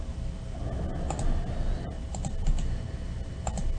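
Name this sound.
computer mouse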